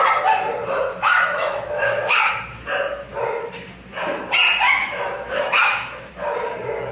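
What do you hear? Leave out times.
A dog barking, yipping and whining over and over.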